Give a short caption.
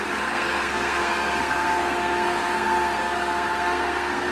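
Komatsu PC130 hydraulic excavator's diesel engine running steadily under load while the boom lowers and the bucket digs into the earth, with a few held tones over the engine noise.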